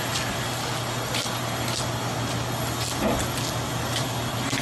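Minivan driving slowly through a parking lot, its engine running as a steady low hum under outdoor noise, with scattered faint clicks and a single louder knock about three seconds in.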